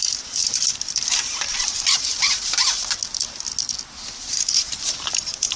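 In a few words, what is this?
handling noise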